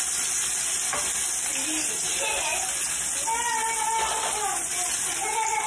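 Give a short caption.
Hamburger patties with cheese on top sizzling steadily in a frying pan.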